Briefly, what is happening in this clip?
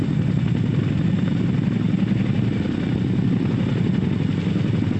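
Several Boeing CH-47 Chinook tandem-rotor helicopters running at close range as they lift off and hover with slung loads.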